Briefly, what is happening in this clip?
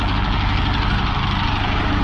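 Droning stage soundscape.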